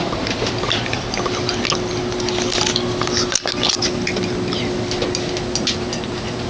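Scattered small clicks and taps, with one sharper click about halfway through, over a faint steady hum.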